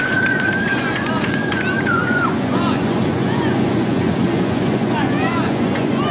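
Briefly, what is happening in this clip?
Crowd of spectators at an outdoor track.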